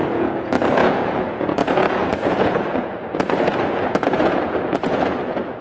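Fireworks going off: a dense crackling haze with sharp bangs about once a second.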